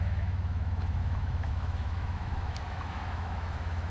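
Wind buffeting the microphone: a heavy, steady low rumble, with a faint wash of moving river water underneath.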